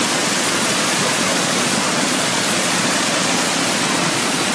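Waterfall running high with spring water, a heavy flow pouring over the drop into the pool below: a steady, even rush of water noise.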